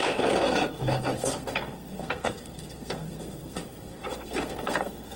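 Scattered light knocks and scuffs of a ladder being carried through a gateway, with footsteps.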